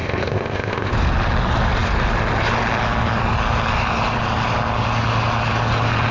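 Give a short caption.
Sikorsky S-76 twin-turbine helicopter running, its engines and rotor giving a steady drone.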